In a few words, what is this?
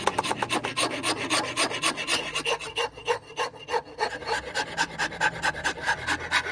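rasp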